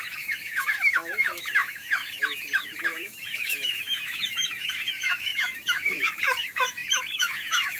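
A flock of young turkeys, about three months old, calling: many high, quick peeping calls overlap, each falling in pitch. The calling grows louder about half a second in and keeps up without a break.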